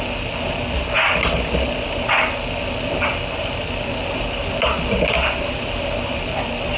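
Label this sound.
room tone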